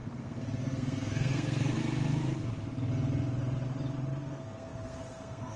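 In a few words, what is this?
vehicle engine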